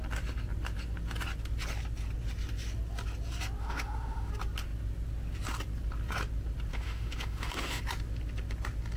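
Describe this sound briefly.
Cardboard being handled and worked by hand: scattered light clicks and taps with a few short scratchy, tearing stretches, over a low steady hum.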